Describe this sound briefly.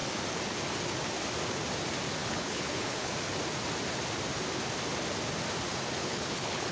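Water pouring over a dam's overflow, a steady rushing roar.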